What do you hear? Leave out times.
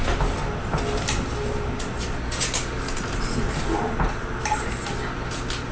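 Basketball trading cards being leafed through by hand, card stock sliding and snapping softly against card in scattered light clicks and brief scrapes.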